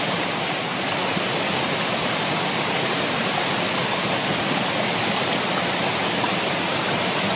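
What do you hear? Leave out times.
Waterfall pouring steadily: a constant, even rush of falling and splashing water that does not change.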